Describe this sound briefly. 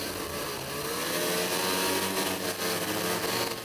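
Ski-Doo Summit snowmobile's two-stroke engine running under changing throttle while riding.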